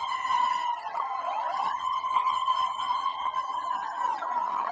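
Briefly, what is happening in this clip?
Audience cheering and shouting.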